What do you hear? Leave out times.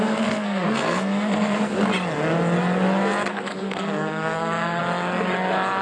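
Two drag-race VW Beetles, their air-cooled flat-four engines revving hard as they launch and accelerate away down the strip, the engine pitch climbing and dropping again and again.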